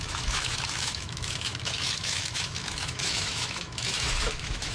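Clear plastic wrap crinkling continuously as it is handled and pulled open around a rolled canvas, with a dull bump about four seconds in.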